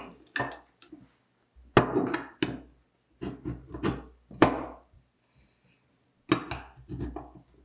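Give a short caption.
Steel horseshoe magnets of a Stromberg-Carlson telephone's hand-crank magneto knocking and clacking against the magneto frame and the workbench as they are fitted on by hand. The knocks come irregularly.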